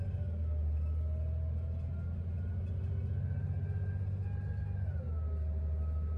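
City bus engine and transmission running under way: a loud, deep, steady drone with a whine that slowly rises in pitch as the bus gathers speed, then drops about two-thirds of the way through as the transmission shifts up.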